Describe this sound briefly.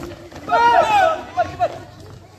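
Players and spectators shouting across an outdoor football ground.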